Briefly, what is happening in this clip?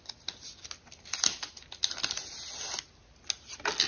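Trading cards being flipped through by hand: faint rustles and soft flicks of card stock sliding over card stock.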